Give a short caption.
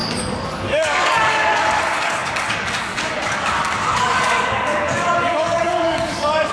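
Basketball game sounds in an echoing gym hall: the ball bouncing on the hardwood court, with voices calling out across the hall.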